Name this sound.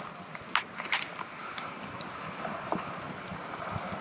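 food preparation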